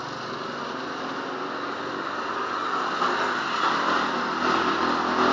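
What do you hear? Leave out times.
A small motorbike passing along the street.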